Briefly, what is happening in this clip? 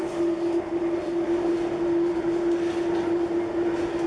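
Airport Express metro train running at steady speed, heard from inside the carriage: an even rumble of running noise with a constant humming tone that holds one pitch throughout.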